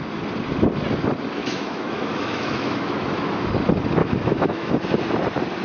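Low, fluttering rumble of a four-engine jetliner's engines as it climbs away.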